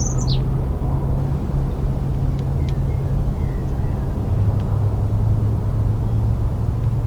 Orgerus, France - Posted nowhere, in field close to hedges
First week of spring in 2019.